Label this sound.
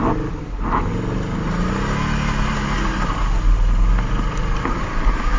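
ATV engine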